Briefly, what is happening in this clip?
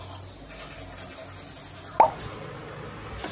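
Kitchen handling sounds while rice is packed into a food container.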